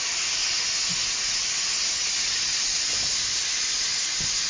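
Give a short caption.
Pressure cooker on a wood fire hissing loudly and steadily as it vents steam: it is up to pressure and cooking.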